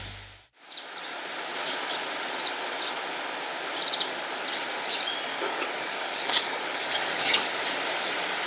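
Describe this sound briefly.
Steady rush of a shallow stream's running water, with scattered short high chirps and ticks of small birds.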